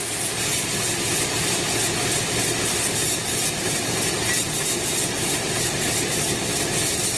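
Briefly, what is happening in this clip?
Band sawmill ripping lengthwise through a teak log, a steady, loud rasping run of the blade through the wood over the machine's motor.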